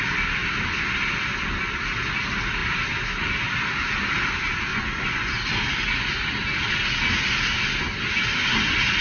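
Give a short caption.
Reading & Northern T1 No. 2102, a 4-8-4 steam locomotive, working slowly with its cylinder cocks open: a steady, loud hiss of steam.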